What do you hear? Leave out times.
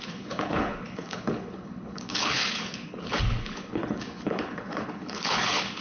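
Gift-wrapping paper being torn off a box and crumpled, in many irregular rips and crinkles, with a few dull knocks among them.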